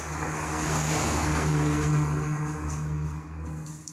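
A vehicle passing by: a low engine hum and rushing noise that swells to a peak about two seconds in, then fades away.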